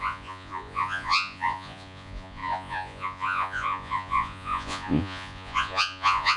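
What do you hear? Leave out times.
A litter of Shih Tzu puppies, just under two months old, yipping and whining in many short, high-pitched calls that overlap.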